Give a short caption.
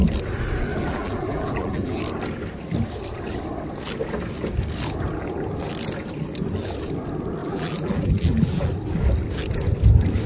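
Canoe paddled with a single-blade paddle: repeated strokes splashing in the water, with water rushing along the hull. A few sharp knocks stand out.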